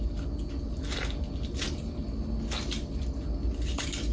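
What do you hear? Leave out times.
Knife slicing a tomato held in the hand: faint, irregular soft snicks and squishes as the blade cuts through the skin and flesh and pieces fall into a bowl, over a low steady hum.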